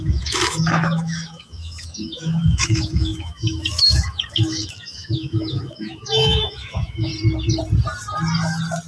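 Birds chirping in short high calls, the sharpest about four seconds in, over a low hum that comes and goes. A brief rustle about half a second in.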